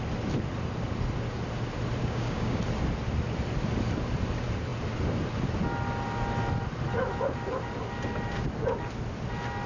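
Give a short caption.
Steady outdoor rumble of wind and road traffic at a railroad level crossing.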